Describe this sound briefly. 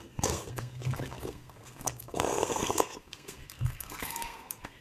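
Close-miked eating sounds: repeated bites, crunching and wet chewing of a clear, blue-tinted food dome held to the mouth, in dense runs with short pauses.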